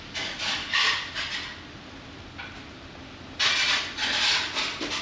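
Steady low drone of the ferry's engines under way, with two short bursts of rubbing noise, the louder one about three and a half seconds in.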